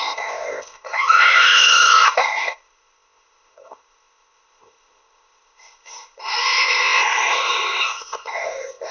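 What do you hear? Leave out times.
A baby crying in long wails.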